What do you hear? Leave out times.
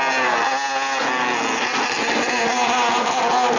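Race car engines running hard through a corner, their pitch wavering up and down as the drivers lift off and accelerate again.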